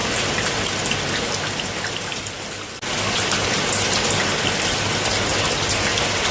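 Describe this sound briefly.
Steady rain falling on leaves and wet stone steps: a dense, even patter of many small drop hits.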